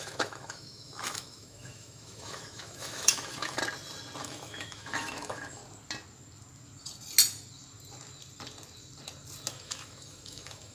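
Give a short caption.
Cut cluster beans boiling in water in a steel pot, stirred with a metal spoon that clinks now and then against the side of the pot.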